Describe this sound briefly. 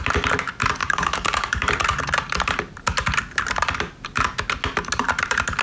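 Continuous fast typing on a mechanical keyboard with factory-lubed KK Light Wave V2 (Candy Jade Green) linear switches, an aluminium plate and MT3 ABS keycaps, heard through an iPhone 8's microphone. The keystrokes run as a dense clatter with a few short pauses.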